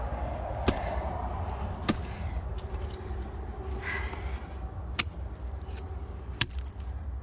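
Ice tool picks swung into a frozen waterfall: four sharp chopping strikes as the picks bite into the ice, one to three seconds apart.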